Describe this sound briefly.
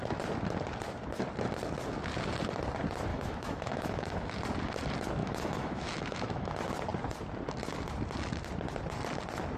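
Many fireworks going off together: a dense, unbroken barrage of bangs and crackles. A few short falling whistles come through it.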